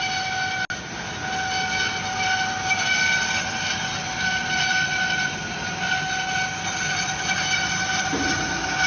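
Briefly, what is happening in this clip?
Automatic horizontal metal band saw cutting steel bar: the blade gives a steady, high, multi-tone whine over the running noise of the machine.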